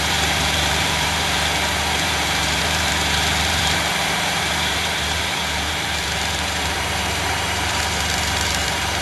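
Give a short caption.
Challenger II ultralight's engine and propeller running steadily in cruise flight, heard from on board the aircraft.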